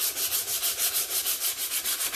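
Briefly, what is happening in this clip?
Hand sanding of a wooden airgun stock with sandpaper.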